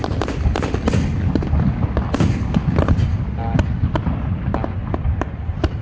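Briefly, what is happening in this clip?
Aerial firework shells bursting in a professional display.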